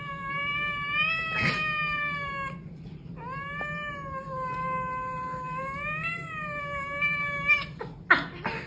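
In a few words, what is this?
cat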